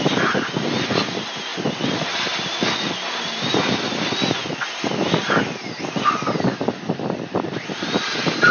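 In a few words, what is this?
electric motor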